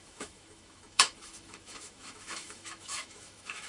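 Small cardboard Junior Mints box being handled and opened by hand: soft rubbing and scraping of cardboard, with a few small clicks and one sharp click about a second in.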